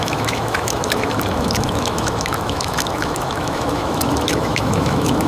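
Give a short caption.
Water trickling steadily in a bird bath.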